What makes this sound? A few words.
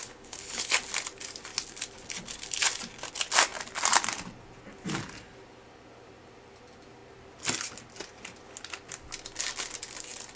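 card pack wrapper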